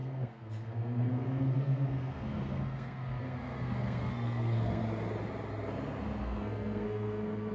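Lamborghini Huracán's V10 engine accelerating as the car drives past. Its note rises and is loudest about one and a half seconds in, then holds as a steady drone while the car pulls away.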